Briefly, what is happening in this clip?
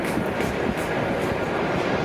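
Steady hum and rush of an E7-series Shinkansen train standing at the platform.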